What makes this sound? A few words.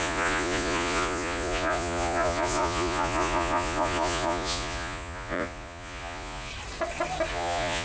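chicken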